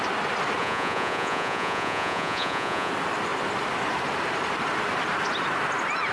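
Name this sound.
outdoor ambience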